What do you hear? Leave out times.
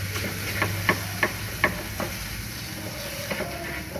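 A spatula scraping and knocking against a metal frying pan, stirring onion-tomato masala, with irregular clicks over a faint steady sizzle of the frying mixture.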